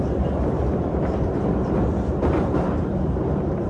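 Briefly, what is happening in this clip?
Moscow 2020 metro train running between stations in the tunnel, heard from inside the car: a steady, loud rumble of wheels and running gear, with a few sharp clicks.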